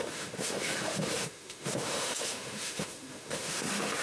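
Large cardboard laptop box being handled and shifted: rustling and scraping cardboard with a series of short knocks and thumps.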